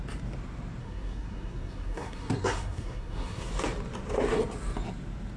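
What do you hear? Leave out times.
Cardboard smartphone boxes being handled, rubbing and sliding against fingers and each other in short irregular scrapes, in two bursts of handling.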